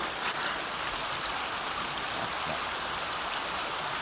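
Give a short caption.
Shallow river water running steadily.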